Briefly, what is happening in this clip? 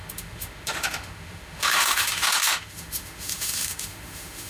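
Frozen ice blocks being picked up and knocked about in a metal tray by gloved hands: scattered clinks, scrapes and crackles of ice against ice and metal, a handful at a time with pauses between, over a steady low hum.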